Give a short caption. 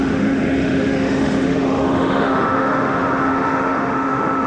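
Semi-truck's diesel running at a steady idle close by: a loud, even drone with a steady hum.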